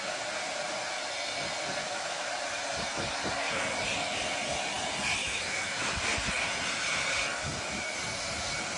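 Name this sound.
hair dryer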